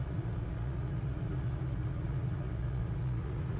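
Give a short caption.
Combine harvester running steadily at work in an oat field: a deep, even engine drone with steady machinery hum above it, unchanging throughout.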